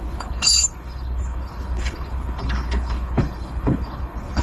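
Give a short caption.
Hand tools working on a car's front suspension: scattered small clicks and metal-on-metal clinks.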